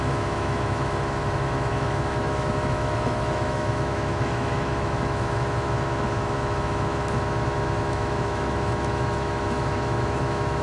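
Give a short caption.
Steady, unchanging kitchen hum of several held tones over a commercial gas range burner heating a steel frying pan, the water droplets in the pan boiling off.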